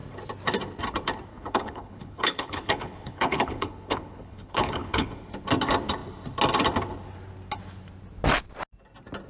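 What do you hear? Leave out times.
Ratcheting spanner clicking in quick runs with short pauses between strokes as the lower nut of a drop link is worked loose.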